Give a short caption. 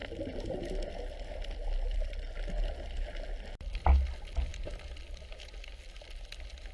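Water noise heard through an underwater camera: a steady low rumble.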